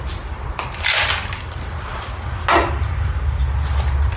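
Three sharp plastic clacks from a Nerf blaster being handled and reloaded: a strong one about a second in, a fainter one near three seconds, and another at the very end.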